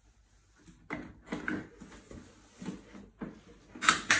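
Infant car seat being lowered onto a pram frame, with a few soft knocks and rustles, then two loud sharp clicks close together near the end as it locks onto the frame's adapters.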